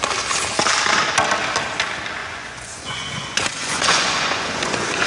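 Ice hockey skates scraping and carving on rink ice as players push and slide, with several sharp clicks of sticks and puck on the ice.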